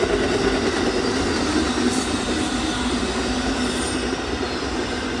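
Amtrak Auto Train's enclosed auto-rack cars rolling past close by: a steady, loud noise of steel wheels running on the rails.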